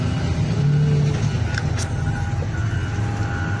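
Excavator engine running steadily, heard from the operator's seat, with a single sharp click about halfway.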